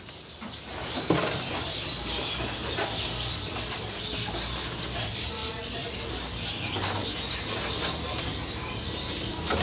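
Ambience among caged birds: a steady high-pitched whine over a low hum, with scattered faint bird calls.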